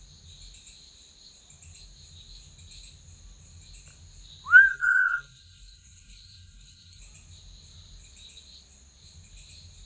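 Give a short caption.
Insects chirping in a steady, high-pitched, pulsing chorus.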